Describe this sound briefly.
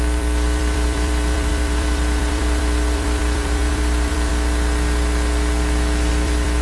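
Steady low electrical hum with faint higher overtones, unchanging throughout.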